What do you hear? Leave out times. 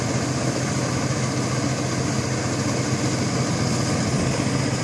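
Small rice combine harvester's engine and cutting and threshing machinery running steadily while it harvests standing rice.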